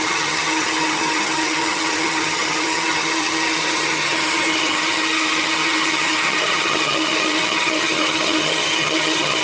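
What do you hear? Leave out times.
Budget countertop blender running at its lowest speed, churning a smoothie of fruit, spinach and ice; the motor is screaming a bit.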